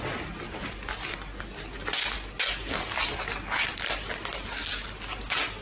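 Soft rustling of bedding, then a run of sharp, crisp crackling snips as scissors cut the fabric tag off a pillow.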